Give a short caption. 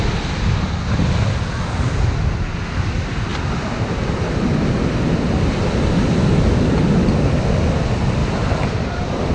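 Heavy surf breaking, with foaming water washing over a paved seafront. Strong wind buffets the microphone, adding a deep rumble under the sea noise.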